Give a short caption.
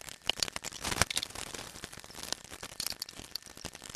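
Bacon frying in a nonstick pan: a steady fine sizzle with irregular small crackles and pops.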